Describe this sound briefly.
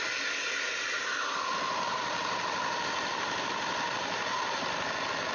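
Handheld vacuum cleaner's motor running loud and steady, its air driving a Lego two-cylinder butterfly-valve engine.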